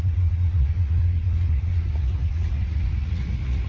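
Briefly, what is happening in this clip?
1957 Chevrolet Bel Air engine idling, a steady low rumble heard from inside the cabin.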